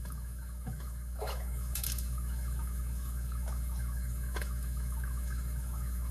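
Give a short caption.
Small metal lock parts clicking against a pin tray and tools as a disassembled lock is sorted.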